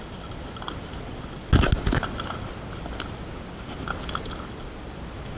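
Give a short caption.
Bicycle and handlebar-mounted camera knocking on a rough road.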